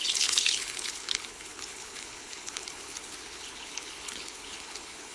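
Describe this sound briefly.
Hamburger patty sizzling in hot fat in a camping frying pan over a gas burner, a steady sizzle full of small spitting crackles.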